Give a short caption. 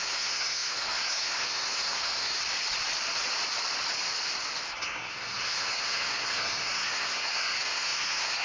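Rain falling steadily: a dense, even hiss.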